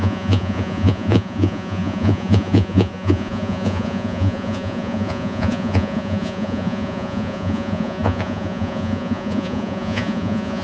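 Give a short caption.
Steady low mechanical hum of kitchen equipment, such as a ventilation fan or gas oven.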